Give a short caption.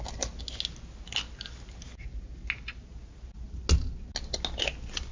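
Raw eggs cracked open and separated by hand: sharp eggshell cracks and small clicks and taps of the shell halves as the yolk is passed between them.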